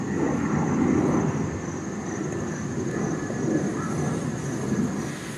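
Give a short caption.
Wind buffeting the phone's microphone on an open roof: an uneven low rumble that swells and fades.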